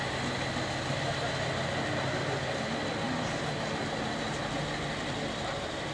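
Engine of an off-road trial truck running steadily at low revs as the truck crawls over steep loose scree.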